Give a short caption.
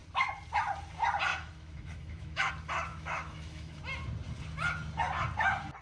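Dogs barking.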